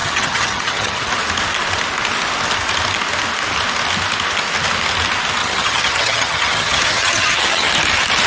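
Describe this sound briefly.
HO scale model trains rolling along KATO Unitrack: a steady rushing noise of wheels on the track.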